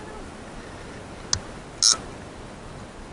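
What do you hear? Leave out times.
Handling noise from the angler's hands and fishing gear close to the microphone.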